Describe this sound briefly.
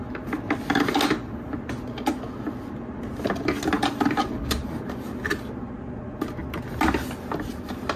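A hard plastic Lightning McQueen bubble RC toy car being handled: scattered clicks, taps and light scrapes in small clusters as it is lifted out of its cardboard box and turned in the hands.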